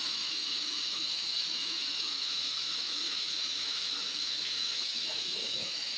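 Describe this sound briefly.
Mason's trowel working mortar on a stone stair tread.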